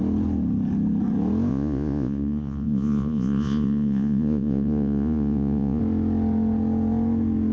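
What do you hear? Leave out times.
ATV engines running steadily near idle, with a few brief revs, while voices talk faintly in the background.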